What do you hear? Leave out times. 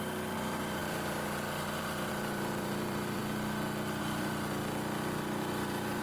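Electric jigsaw cutting through a 1x8 wooden board along a pencil line. It runs steadily with its pitch wavering a little under load.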